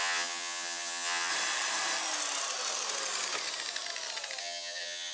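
Electric angle grinder with a wire cup brush running and scrubbing across a flat LCD monitor screen. From about one and a half seconds in it is switched off and winds down, its whine falling in pitch and fading.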